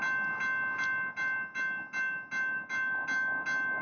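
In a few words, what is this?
crossing bell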